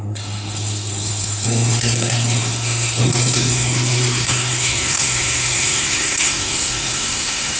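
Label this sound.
frying pan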